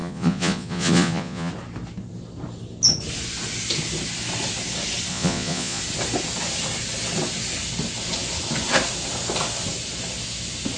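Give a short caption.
Stiff banana leaves crackling and rustling as they are pressed into a steamer pot.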